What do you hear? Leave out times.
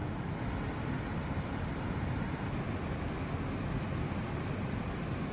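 Waterfall cascading over rock ledges.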